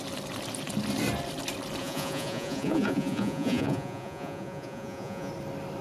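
Chicken kassa sizzling and bubbling in its own oil in the pan, a steady hiss: its water has cooked off and the oil has come up. About three seconds in, a few knocks as the lid is handled on the pan, over a faint steady hum.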